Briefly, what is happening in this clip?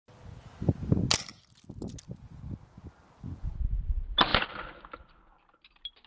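.177 air rifle firing, with the pellet punching through closed-cell PVC foam and smashing an egg.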